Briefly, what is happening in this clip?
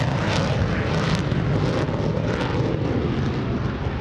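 F-14D Tomcat's twin General Electric F110-GE-400 turbofans running in afterburner.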